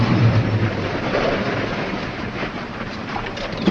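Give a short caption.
A car running and rolling to a halt: steady engine and road noise that fades gradually.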